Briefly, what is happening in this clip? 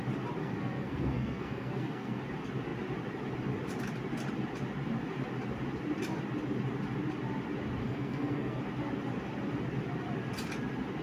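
Oil sizzling steadily around lentil-and-egg patties shallow-frying in a pan, with a few sharp clicks of the spatula against the pan as they are turned.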